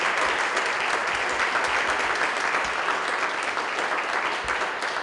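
Congregation applauding: many hands clapping at once in a steady, loud ovation that eases a little near the end.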